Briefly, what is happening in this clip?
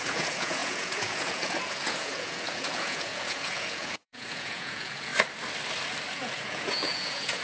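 Pool water splashing and sloshing from a swimmer kicking along with a foam kickboard.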